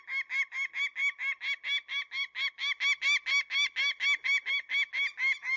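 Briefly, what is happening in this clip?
Peregrine falcon (shaheen) calling.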